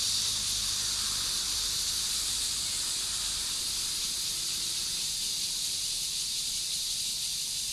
篤行公園, Zhongli Dist., Taoyuan City - Cicadas and Birds
Cicadas and Birds sound, Traffic sound, in the Park